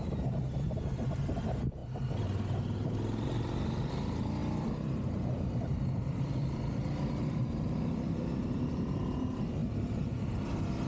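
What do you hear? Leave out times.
Motorcycle engine running while riding, its pitch rising and falling several times as it accelerates and eases off.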